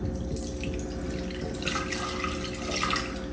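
Milk poured from a mug into a plastic blender jar: a faint splashing trickle, heaviest a little past the middle.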